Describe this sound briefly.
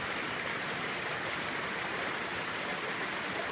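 Small creek flowing over rocks and a little cascade: a steady rush of water.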